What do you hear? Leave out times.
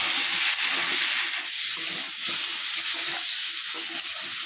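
Vegetable wedges sizzling in hot oil in an iron kadai, with a metal spatula scraping and knocking as they are stirred.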